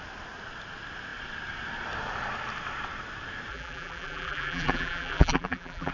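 Steady rumble of road traffic. About four and a half seconds in it gives way to close handling noise: a few knocks and one sharp thump, the loudest sound, as a hand grabs the spinning rod and reel right by the camera when a fish takes the bait.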